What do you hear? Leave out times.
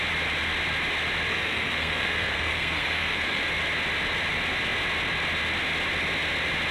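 Align T-Rex 450 electric RC helicopter heard through its own onboard camera's microphone: a loud, steady high whine from the motor and drive over a low drone and noisy rush from the rotors.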